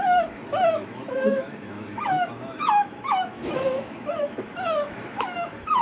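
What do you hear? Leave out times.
Eight-week-old basset hound puppy crying at being shut in a crate.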